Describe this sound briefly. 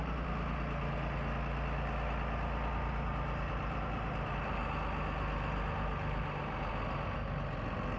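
John Deere 8200 tractor's six-cylinder diesel engine running steadily.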